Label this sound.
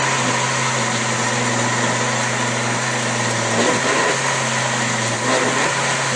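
electric grinder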